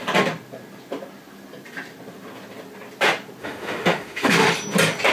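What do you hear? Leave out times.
Someone rummaging for a small tool: a string of separate knocks and clatters as things are moved and handled.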